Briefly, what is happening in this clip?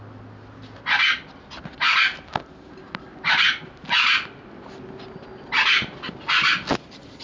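Pomeranian barking: about fourteen short, high-pitched yaps, mostly in quick pairs, for the first three-quarters.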